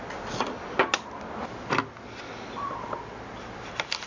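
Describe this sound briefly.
Close handling sounds of hands tying rubber slingshot bands and a pouch: irregular sharp clicks and taps with rustling between.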